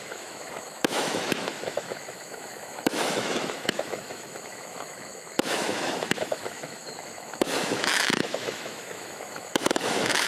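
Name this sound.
fireworks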